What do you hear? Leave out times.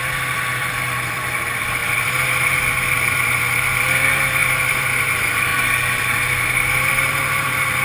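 1995 Ski-Doo Grand Touring's two-stroke engine running at low, steady trail speed, heard from on board the sled.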